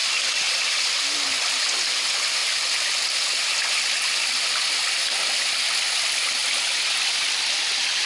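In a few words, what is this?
creek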